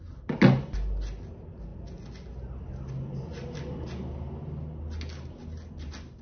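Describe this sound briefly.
Kitchen knife slicing a bitter melon on a wooden cutting board.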